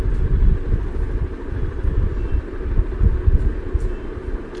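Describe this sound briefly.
Low, uneven rumbling noise with a few faint clicks.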